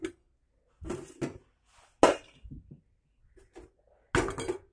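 A metal spoon scraping and clinking against a stainless steel bowl as grated raw mango is stirred together with spices and salt: a handful of separate knocks and scrapes, the loudest about two seconds in and again near the end.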